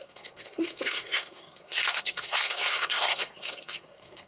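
A foil trading-card pack being torn open by hand: faint crinkling rips of the wrapper, one short stretch about a second in and a longer one in the middle.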